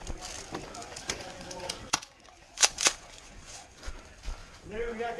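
Footsteps on leaf-strewn ground and light knocks of gear as a player moves, with two sharp cracks a moment apart about two and a half seconds in. A voice starts near the end.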